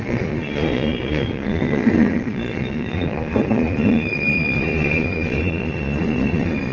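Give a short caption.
Passenger train coaches rolling past close by.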